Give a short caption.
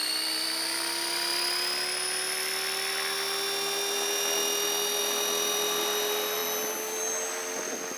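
Blade 450 electric radio-controlled helicopter spooling up.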